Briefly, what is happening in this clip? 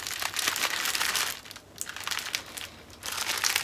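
Plastic snack bag crinkling as it is handled, in several bursts with scattered sharp crackles between them.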